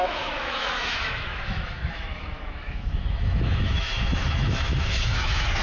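Kingtech K45G4 model jet turbine of a flying RC jet, its whine dropping in pitch as it passes, then growing louder and brighter as the jet comes round again near the end. Gusts of wind rumble on the microphone in the second half.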